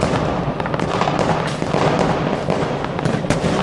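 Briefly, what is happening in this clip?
Fireworks going off.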